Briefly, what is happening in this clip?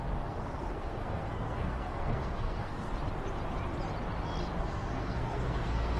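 Black 5 two-cylinder 4-6-0 steam locomotive running slowly into the station: a steady low rumble with a few louder knocks.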